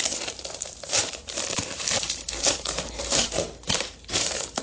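Plastic mailer bag crinkling and crackling as it is twisted and pulled by hand to tear it open, in irregular sharp crackles, loudest about a second in and again a little past three seconds.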